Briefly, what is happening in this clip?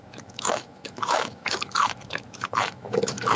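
A person biting and chewing thin, crisp vegetable crackers.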